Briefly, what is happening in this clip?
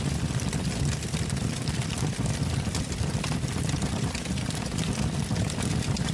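Wood fire burning in a brick fireplace: frequent sharp crackles and pops, irregular and unbroken, over a steady low rush of the flames.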